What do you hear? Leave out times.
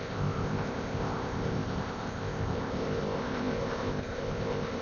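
Electric motor and propeller of a TBS Caipirinha FPV flying wing, heard through its onboard camera: a steady whine over a rush of air noise.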